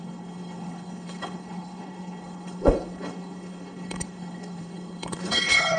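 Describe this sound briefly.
Hitachi Zaxis 200-5G excavator's diesel engine running steadily under working load as the arm and bucket dig and shift logs.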